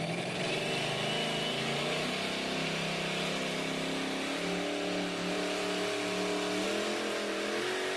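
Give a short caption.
Modified pulling tractor's engine running flat out under load as it drags the weight-transfer sled down the track.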